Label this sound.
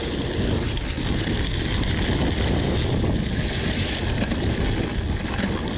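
wind noise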